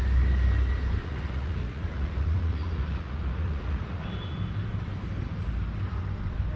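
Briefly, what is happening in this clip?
Distant city traffic ambience: a steady low rumble.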